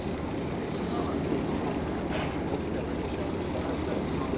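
Steady rumble and hiss of wind on the microphone with the wash of the sea around a boat.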